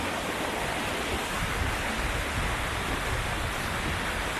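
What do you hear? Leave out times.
Waterfall: a steady rush of falling water, with low gusts of wind on the microphone.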